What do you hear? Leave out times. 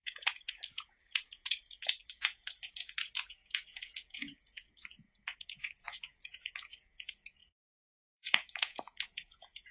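Close-miked cat eating diced cucumber, tomato and meat off a tortilla: rapid wet smacking, licking and chewing clicks.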